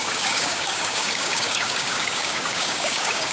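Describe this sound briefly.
Mountain stream running steadily: an even rush of flowing water with fine trickling and small splashes throughout.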